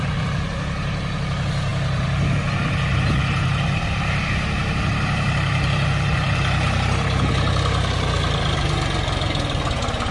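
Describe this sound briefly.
John Deere 5039 tractor's three-cylinder diesel engine running steadily at low revs as the tractor drives.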